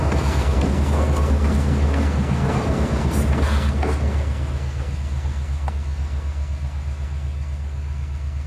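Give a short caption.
A passing train: wheels clicking over rail joints.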